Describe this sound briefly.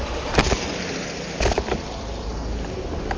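Steady low rumble of wind and road noise on a camera microphone carried on a moving bicycle.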